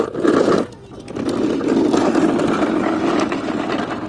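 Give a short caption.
Hard plastic wheels of a child's toy push cart rolling over a concrete driveway.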